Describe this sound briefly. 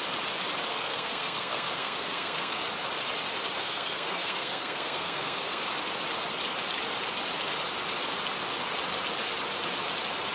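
Steady rain, a dense even hiss of falling drops that holds at one level throughout, with no thunder.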